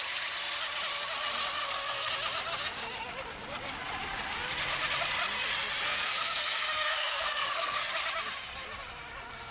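Radio-controlled racing boat's motor running flat out, a high buzzing whine that wavers in pitch and swells and fades as the boat laps the course, loudest a little past the middle.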